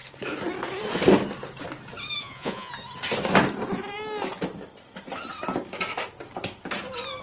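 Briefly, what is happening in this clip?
Mother cat and her six-week-old kittens meowing back and forth: many short calls of differing pitch, some high and thin, some lower, each rising and falling.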